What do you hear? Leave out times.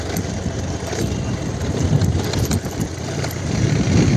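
Motorcycle riding along a rough dirt track: engine running under a steady rumble.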